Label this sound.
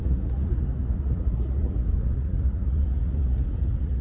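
traffic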